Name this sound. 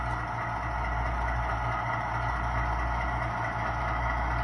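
model locomotive sound decoder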